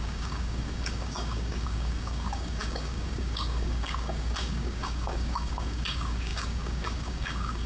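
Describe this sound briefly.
Close-miked mouth sounds of chewing soft chicken: irregular wet clicks and smacks, a few louder than the rest, over a faint steady low hum.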